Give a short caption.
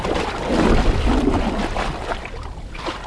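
Water sloshing and splashing in a seal hole in the sea ice.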